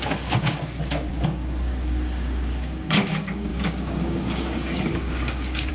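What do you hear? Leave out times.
Komatsu PC78US mini excavator's diesel engine running steadily under load as its bucket scrapes and drags through brick and concrete rubble, with a few sharp knocks of debris striking.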